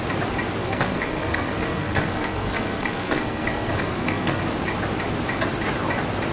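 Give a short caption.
Kienzle pendulum wall clock ticking steadily, an even tick-tock from its escapement.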